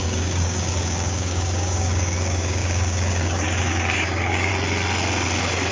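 Sonalika DI 750 tractor's diesel engine working hard under heavy load while pulling a double harrow, a steady low drone; the thick black exhaust shows it being pushed to its limit.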